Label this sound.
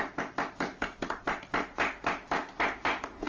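footsteps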